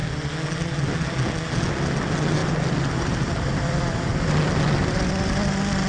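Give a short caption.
E-flite 350QX quadcopter's four brushless motors and propellers whirring, heard from the camera on board, their pitch wavering up and down as the throttle changes.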